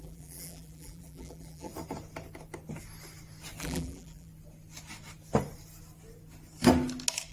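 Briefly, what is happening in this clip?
Wood rubbing and scraping on wood as a camera's wooden panel and frame are worked by hand.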